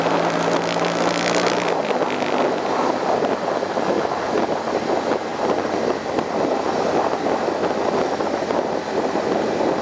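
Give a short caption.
Motorcycle on the move: steady wind rush over the windscreen mixed with the bike's engine running.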